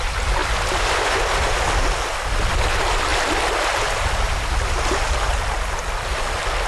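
Sea water washing and lapping: a steady rush of water over a low rumble, swelling up around the middle and easing off toward the end.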